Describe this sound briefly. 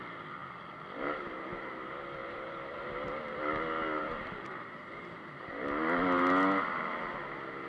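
2014 Honda CRF250 motocross bike's single-cylinder four-stroke engine racing, revving up and down repeatedly through corners and straights, heard from the rider's onboard camera.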